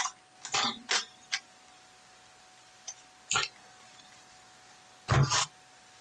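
Baseball trading cards being handled and flipped through, making a scattered series of light clicks and flicks. A louder double click comes about five seconds in.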